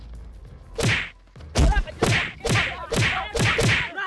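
A rapid series of hard whacks and thuds from a staged beating: about eight loud hits, the first a little after half a second in, then roughly two a second until the sound cuts off suddenly.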